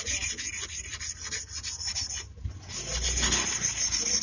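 A hand file rasping back and forth in quick, even strokes on the tip of a 2.5 mm stainless-steel wire, sharpening the point of an eel hook. The strokes break off briefly about halfway through, then resume.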